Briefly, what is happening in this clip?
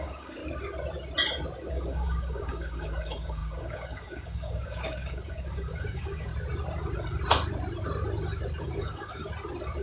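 Wet chewing and lip-smacking of a child eating grilled chicken inasal with his fingers, with a few sharp clicks.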